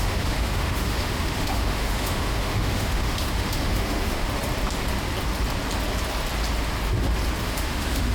Utena, Lithuania, rain and thunder